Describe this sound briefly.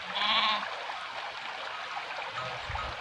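Sheep bleating in a grazing flock.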